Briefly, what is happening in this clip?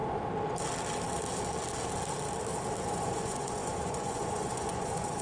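Shielded metal arc (stick) welding with a 3/32-inch E7018 electrode running a fill pass on steel pipe.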